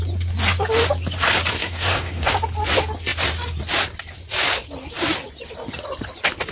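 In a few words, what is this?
broom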